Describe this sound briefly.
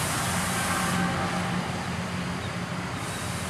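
A steady low mechanical hum and rumble from a vehicle out of sight, slowly fading.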